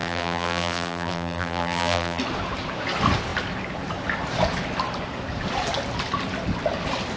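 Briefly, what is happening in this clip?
Kayak paddling on calm sea water: water trickling and lapping around the hull, with many small irregular drips and splashes from the paddle strokes.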